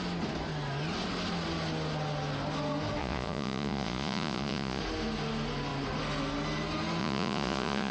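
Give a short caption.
Turbocharged four-cylinder engine of a Schnitzer BMW 320 Turbo Group 5 race car, heard from inside the cockpit at racing speed. Its pitch climbs through the gears and drops sharply at each shift, with deeper dips under braking.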